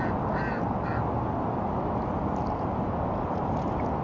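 Steady outdoor background noise at the water's edge, with three short high calls in the first second or so.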